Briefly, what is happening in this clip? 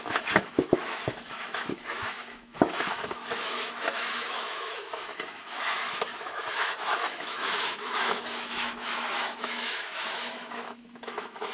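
Fingers rubbing, sliding over and flexing a sheet of 1.5 mm full-grain vegetable-tanned cowhide leather: a continuous dry rubbing and rustling with scattered sharp clicks and taps.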